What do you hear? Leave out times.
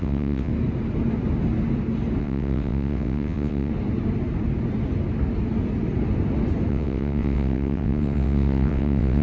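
R160 subway train running at speed through a tunnel, heard from inside the car.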